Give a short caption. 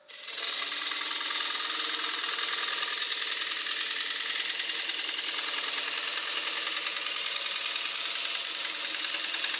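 Wood lathe running while a gouge cuts into a spinning ash bowl: a steady hiss of shavings coming off over the motor hum.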